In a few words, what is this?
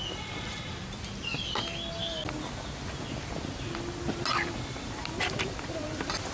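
spatula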